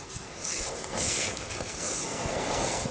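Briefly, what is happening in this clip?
Basting thread being pulled out through linen fabric, with the cloth rustling as it is handled: a few soft, hissing rasps.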